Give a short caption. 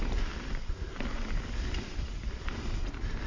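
Mountain bike descending fast on a dirt singletrack: wind rumbling on the microphone over tyres rolling on dirt, with scattered short rattles and clicks from the bike.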